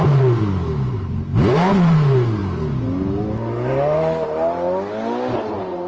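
Ferrari F8 Tributo's 3.9-litre twin-turbo V8 revved in two sharp blips through its exhaust, one at the start and one about one and a half seconds in, each falling away quickly. After that the engine settles to a lower, wavering note.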